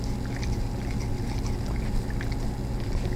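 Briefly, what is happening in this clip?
A yellow Labrador licking whipped cream off metal mixer beaters: a run of small, irregular wet smacks and clicks of tongue and mouth on the metal. A faint steady low hum lies underneath.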